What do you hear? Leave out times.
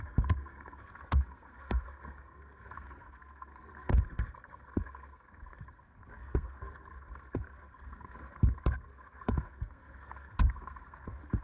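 Slalom kayak being paddled hard.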